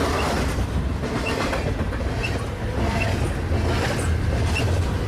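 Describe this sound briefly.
Double-stack intermodal freight train's well cars rolling past at speed: a steady low rumble with rhythmic clickety-clack of wheels over rail joints and regular short high squeaks.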